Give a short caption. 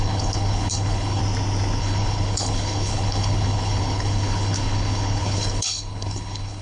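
Marinated paneer pieces dropped with a spoon into thick tikka masala gravy: soft wet squishes and a few sharp clicks of the utensil against the pan, over a steady low hum.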